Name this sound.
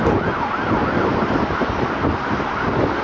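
siren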